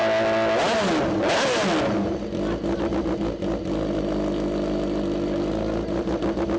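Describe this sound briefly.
BMW PR12 production racer's four-cylinder superbike engine idling on the paddock stand through its Remus full exhaust system.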